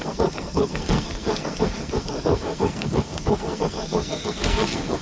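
Bernese Mountain Dog panting softly and rhythmically, about three breaths a second.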